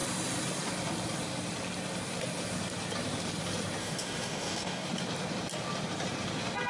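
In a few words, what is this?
ladle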